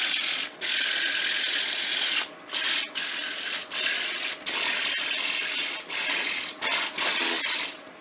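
80-grit sandpaper held against a softwood pine table leg spinning on a wood lathe, making a rough, steady hiss broken by several brief gaps as the paper is lifted and shifted along the leg. The sanding stops near the end.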